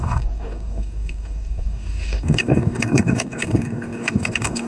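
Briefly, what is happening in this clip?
Ratchet working a bolt loose on the AC condenser bracket: runs of quick metallic clicks.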